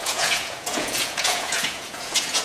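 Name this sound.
footsteps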